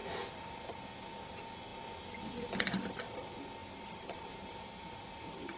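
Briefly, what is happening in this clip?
Light tableware handling while cherry tomato is cut and dropped into a glass verrine.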